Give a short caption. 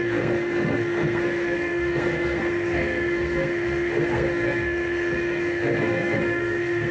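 A machine spindle running with a steady whine while a two-bladed spot cutter faces down a rocker-stud boss on a Holden 308 cylinder head, the cut chattering irregularly as it feeds down to depth.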